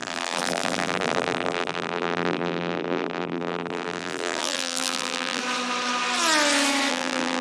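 Historic racing cars passing at full speed one after another: three pass-bys, about half a second in, about four and a half seconds in and just before six and a half seconds in, each engine note dropping in pitch as the car goes by.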